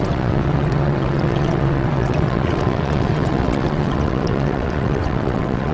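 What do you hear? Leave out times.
Steady low rumble of distant rail and river traffic.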